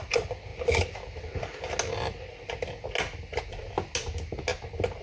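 Wire connectors being pushed onto the control circuit board of a Philips Senseo coffee machine by hand: irregular small plastic clicks and knocks with faint handling noise, the sharpest clicks a little past halfway through.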